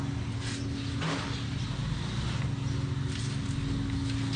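A steady low engine hum, like a motor idling, with one sharp click a little over a second in.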